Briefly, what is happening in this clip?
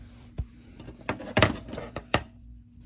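Knitting loom being worked by hand as loops are lifted over its pegs.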